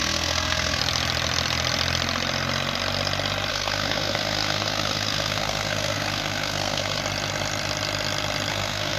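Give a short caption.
Massey Ferguson 240 tractor's three-cylinder diesel engine running under heavy load, pulling a trailer piled with sugarcane.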